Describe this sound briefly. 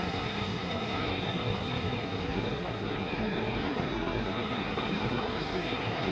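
The F-35 Lightning II's single turbofan rumbles and whines during the landing rollout, its whine sliding down in pitch.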